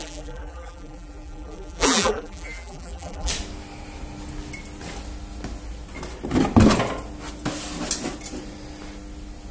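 Thuds and rattles from the ride-on mower's seat and plastic engine cover being tipped forward by hand. The sharpest thud comes about two seconds in, with a smaller knock after it and a cluster of thumps near the end, over a faint steady hum.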